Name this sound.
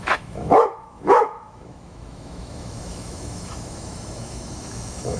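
dog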